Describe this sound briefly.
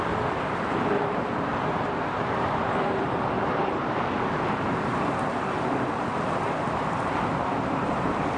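Steady airport ambience: a constant roar of distant jet engines and road traffic.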